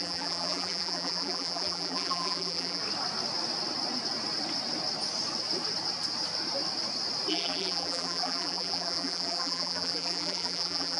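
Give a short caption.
Insects droning steadily in one continuous high-pitched tone.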